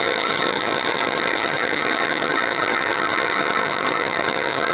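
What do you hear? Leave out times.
Bachmann G-scale James model locomotive running along the track: a steady whirr of its electric motor and gears with the wheels rolling on the rails.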